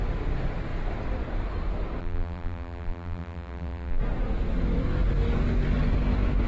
walking on the Road, Traffic Sound, Motorcycle Sound, Pedestrians on the road, Various shops voices, Binaural recordings, Zoom H4n+ Soundman OKM II